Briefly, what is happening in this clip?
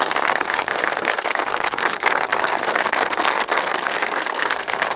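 Audience applause.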